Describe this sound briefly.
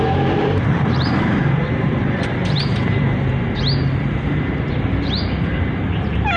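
Calico cat meowing: about five separate meows spread out with pauses between, each curving down in pitch.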